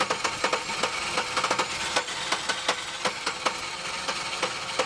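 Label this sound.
car engine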